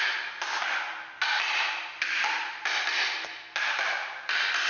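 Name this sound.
wooden sticks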